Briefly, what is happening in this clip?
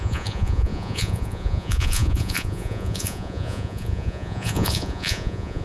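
Water poured from a plastic bottle into the cells of a plastic ice-cube tray, with scattered small clicks and crackles.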